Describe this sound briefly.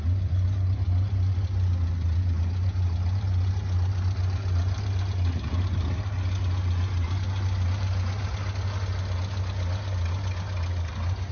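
1967 Citroën HY van's engine idling steadily with a deep hum.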